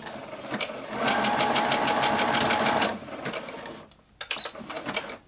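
Brother CS6000i sewing machine stitching a zero-length zigzag in place to sew a button on. It runs for about two seconds with a steady motor whine and rapid, evenly spaced needle strokes, then stops.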